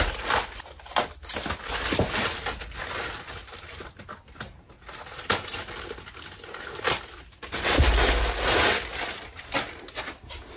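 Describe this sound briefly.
Plastic wrapping on a roll of fabric crinkling and tearing in irregular bursts as it is cut open and pulled away.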